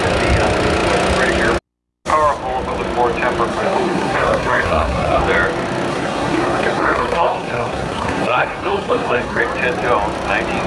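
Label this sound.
engine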